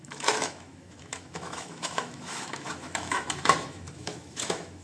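Handling noise as a wireless neckband and its cable are pulled out of a moulded plastic packaging tray: a handful of scattered clicks, taps and scrapes of plastic, with a sharp click about three and a half seconds in.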